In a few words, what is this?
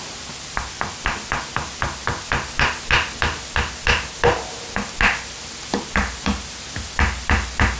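hammer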